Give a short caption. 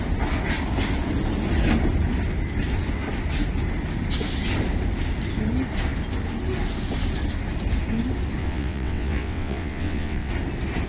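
A long rake of BOXN open freight wagons rolling steadily past: a continuous low rumble of steel wheels on rail, with many sharp clicks and clatters as the wheels run over rail joints.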